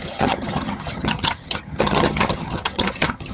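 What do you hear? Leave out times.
Paper gift bag crinkling and rustling in irregular bursts as its stapled, folded top is picked open by hand, with small sharp clicks among the crackle.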